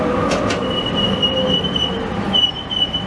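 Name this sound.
tram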